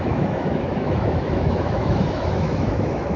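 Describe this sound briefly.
Sea surf breaking on a sandy beach: a continuous wash of waves that swells and eases as each wave breaks and runs up the sand.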